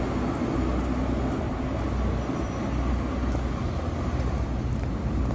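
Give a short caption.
Street traffic.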